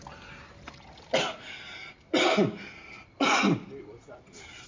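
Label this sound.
cough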